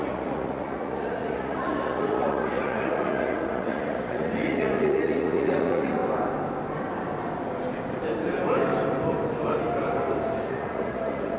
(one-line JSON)
{"title": "tondate.de: deutsches museum, halle", "date": "2011-02-25 15:09:00", "description": "halle mit flugzeugen, oben", "latitude": "48.13", "longitude": "11.58", "altitude": "524", "timezone": "Europe/Berlin"}